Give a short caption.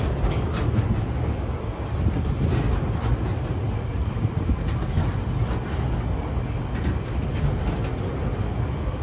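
Empty log wagons of a freight train rolling past: a steady low rumble of steel wheels on the rails, with irregular clicks and clanks from the wheels running over the track.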